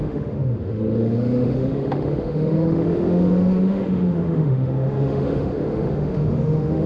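Audi TT's 1.8-litre 20-valve turbocharged four-cylinder (BAM 225) engine accelerating hard from inside the cabin. Its pitch climbs through a gear, drops at a gear change about three and a half seconds in, climbs again, and drops once more near the end. The hard run sets off the check engine light, which the driver puts down to a misfire under load.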